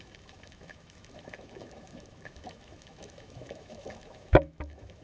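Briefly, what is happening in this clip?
Underwater sound picked up through a GoPro's waterproof housing on the seafloor.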